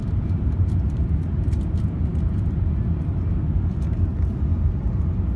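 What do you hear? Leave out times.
Steady low rumble of Airbus A380 cabin noise on approach, engine and airflow noise heard from a window seat over the wing with the flaps extended.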